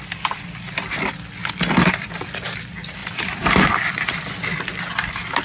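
Scattered wet knocks and clicks as crabs and fish are handled on a wet floor, the loudest about three and a half seconds in, over a steady low hum.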